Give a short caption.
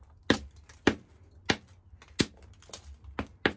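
Hammerstone tapping against the edge of a hornstone (chert) biface held on a leather pad.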